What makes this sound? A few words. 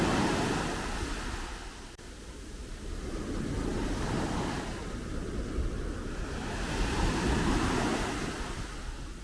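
ocean waves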